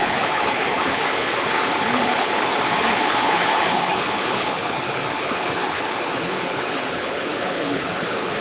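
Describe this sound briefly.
Handheld hair dryer blowing steadily on a toy poodle's coat, its motor giving a faint steady whine under the rush of air.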